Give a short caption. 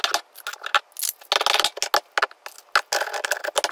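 Steel planetary gear set and drum parts of a 48RE/47RH automatic transmission clinking and scraping together as they are handled and fitted by hand. Irregular clinks.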